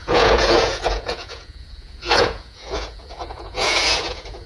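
A small wooden stiffener rubbed and scraped against the inside of a plywood RC boat hull as it is offered into place: a scrape about half a second in, a short knock near the middle, and a lighter scrape near the end.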